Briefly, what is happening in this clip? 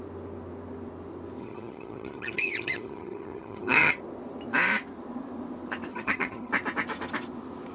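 Ducks calling.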